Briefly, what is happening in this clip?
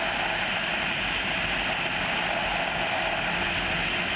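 Steady rush of wind and road noise from a vehicle driving along a highway at a constant speed, with no distinct engine note.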